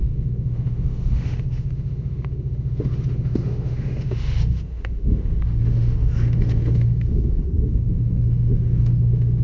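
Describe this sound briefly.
Fishing boat's engine running with a steady low hum, under wind rumbling on the microphone.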